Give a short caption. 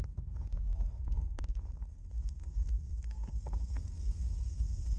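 Steady, heavy low rumble of wind buffeting and road vibration on a GoPro mounted on a road bike riding uphill, with a faint steady hiss and a few light clicks.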